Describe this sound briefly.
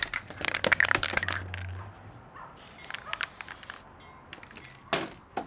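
Crackling and rustling as material is handled.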